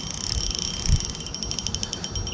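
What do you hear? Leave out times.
Shimano Stradic 2500 spinning reel being wound slowly during a lure retrieve, a faint steady whir with fine ticking.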